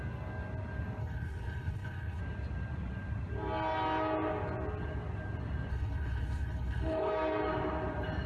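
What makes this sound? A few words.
train horn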